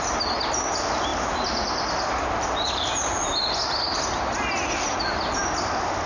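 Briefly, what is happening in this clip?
Small songbirds giving short, high-pitched calls again and again, some in quick rattling runs, over a steady outdoor background noise.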